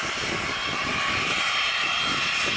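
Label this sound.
jet engine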